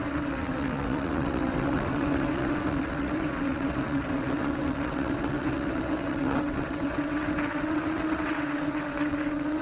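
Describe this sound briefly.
ZMR-250 quadcopter's brushless motors and propellers whining steadily in flight, heard close from the camera mounted on the craft. The pitch wavers slightly as the throttle shifts.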